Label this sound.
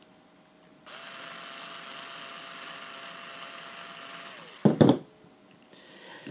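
electric screwdriver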